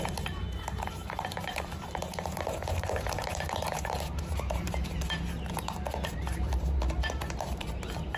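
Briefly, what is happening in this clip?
A brush stirring and scraping blonder (bleach) powder and 40-volume developer into a thick paste in a glass bowl. It makes a run of quick, irregular scrapes and taps against the glass.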